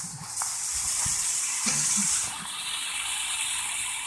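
Steady rush of water splashing off a turning 12-foot backshot waterwheel, easing a little about halfway through.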